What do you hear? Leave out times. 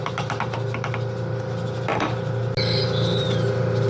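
Bursts of rapid sharp tapping from wood being worked with hand tools.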